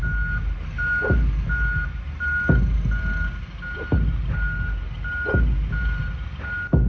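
Forklift reversing alarm beeping steadily, about three beeps every two seconds. A deep thud comes about every second and a half and is the loudest sound, over a hiss that stops near the end.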